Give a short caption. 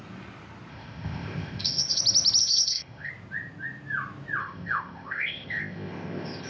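Male minivet (mantenan) singing.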